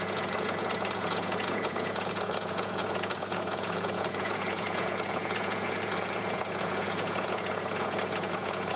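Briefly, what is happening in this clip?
Myford Super 7 metal lathe running with a steel rod turning in its chuck.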